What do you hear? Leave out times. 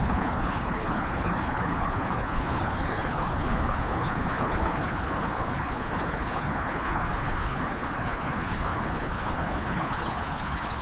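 Outdoor ambience at a football training pitch.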